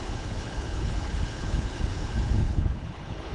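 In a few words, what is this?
thunder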